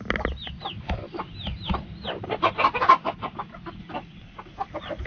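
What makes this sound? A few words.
chickens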